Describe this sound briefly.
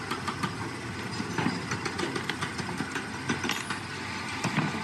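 Hammer blows ringing on metal as parts are driven into a cast-iron donkey water pump body with a hammer and brass drift: single knocks.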